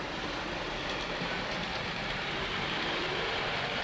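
A model train running on the layout's track: a steady rattle and rumble of wheels on rail that grows gradually louder as it approaches.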